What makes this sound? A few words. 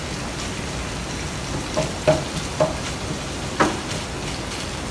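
frying meat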